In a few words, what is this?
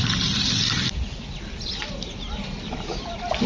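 pouring water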